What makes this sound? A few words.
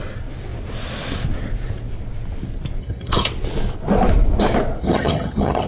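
CPR compressions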